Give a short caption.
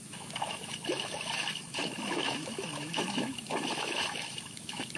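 A hoe chopping into and dragging wet mud in a flooded rice paddy, with repeated squelching, splashing strokes of mud and water.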